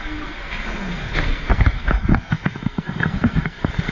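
Wave pool water splashing and slapping close to the microphone, with many short, sharp slaps and a low rumble that eases off a little past halfway. People's voices are mixed in.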